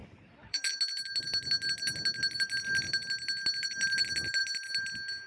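A small metal bell rung rapidly and continuously, a fast ringing trill that starts just under half a second in and stops about a second before the end.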